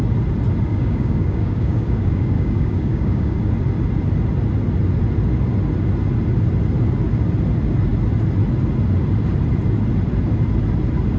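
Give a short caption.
Steady cabin noise of a Boeing 737-800 in flight, heard from a window seat: a low, even rumble of the CFM56-7B engines and airflow, with faint steady tones above it.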